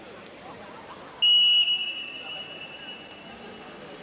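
Referee's whistle blown once about one and a half seconds in to start the wrestling bout: a loud, steady, high blast that eases into a longer, softer tail.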